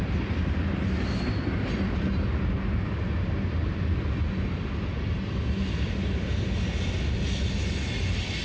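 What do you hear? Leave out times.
Two long freight trains rolling past at once, tank cars and double-stack intermodal container cars, with a steady rumble of steel wheels on rail.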